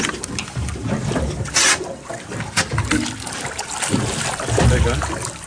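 Water splashing and sloshing at a boat's side as a hooked fish thrashes at the surface and is gaffed, with wind on the microphone; a sharp louder burst about one and a half seconds in.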